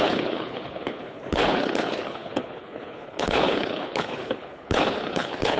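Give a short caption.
A 25-shot, 25 mm consumer firework battery (cake) firing.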